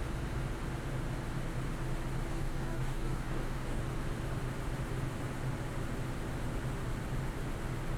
while strolling around in the Melje industrial area, i accidentally entered a private company's property. after a minute of recording the noise of an exhaust or ventilation, a guard came and threw me out.
(SD702 DPA4060)